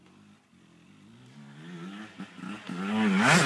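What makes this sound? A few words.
dirt bike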